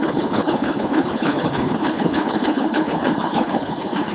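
Brother PE460LDV embroidery machine stitching, its needle running in a fast, steady, even rhythm.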